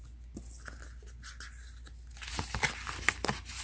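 Thick cardboard pages of a lift-the-flap board book being turned and handled. It is faint at first, then turns into a flurry of papery scrapes and clicks in the second half.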